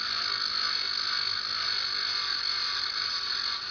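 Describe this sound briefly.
Diamond saw cutting through a glass tube turning in a lathe chuck, lubricated with WD-40.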